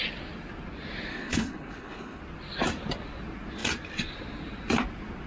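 Hatchet chopping and splitting dry firewood: four sharp chops about a second apart, with a couple of lighter knocks between them.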